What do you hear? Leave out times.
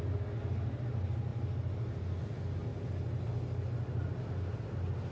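A tuna fishing boat's engines and deck machinery running with a steady, loud low drone that does not change.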